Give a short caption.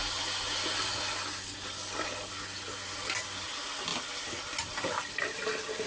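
A kitchen faucet runs a steady stream of cold water onto cooked pasta in a stainless-steel colander set in a steel sink, rinsing it so the strands don't stick together.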